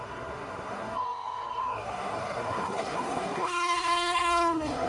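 Indian Railways WAP-7 electric locomotive horn sounding two blasts over the rumble of the train running: a short one about a second in, then a longer one just before the end whose pitch drops as it fades.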